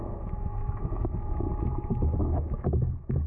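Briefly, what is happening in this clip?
Muffled underwater noise picked up by a camera held in the water beside a boat's hull and bow thruster: a dense low rumble of moving water.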